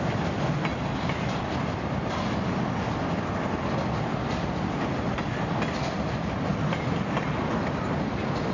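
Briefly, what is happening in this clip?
A freight train's cars rolling steadily past on steel wheels, a constant rail noise with scattered sharp clicks. The cars are boxcars and centerbeam flatcars.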